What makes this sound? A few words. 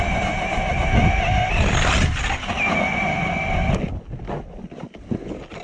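engine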